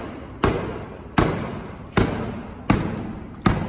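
A length of railway track pounded repeatedly onto a concrete-stamping stencil, six heavy strikes about three-quarters of a second apart, each with a short ring. Each blow drives the stencil into the wet concrete to press in the diamond traction grooves.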